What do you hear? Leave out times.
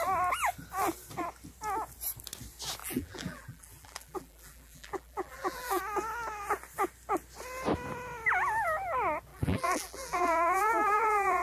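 Newborn standard poodle puppies squeaking and whimpering.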